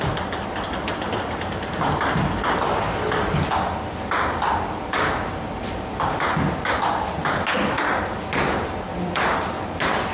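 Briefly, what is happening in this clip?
Table tennis rally: a ball clicking back and forth off the bats and the table in a quick, even pattern of sharp pocks, one bat faced with Tibhar Hybrid MK rubber.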